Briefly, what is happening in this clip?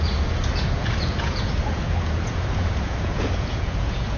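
Outdoor lakeside ambience: a steady low rumble.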